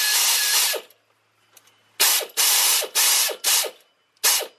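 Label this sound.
ratchet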